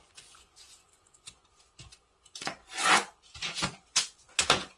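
Pattern paper being handled: several short rustling, rubbing strokes of kraft paper shifting on the table, the loudest about three seconds in.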